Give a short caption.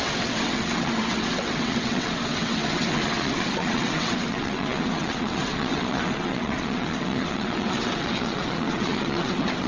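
Concrete batching plant machinery running.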